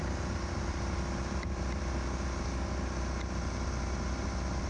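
A 1969 Land Rover Santana on the move, its engine and road noise running as a loud, steady drone with a heavy low rumble.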